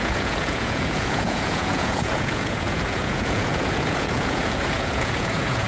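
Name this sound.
waves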